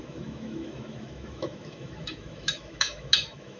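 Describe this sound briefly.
Small metal parts of a Beretta 92FS pistol being worked by hand.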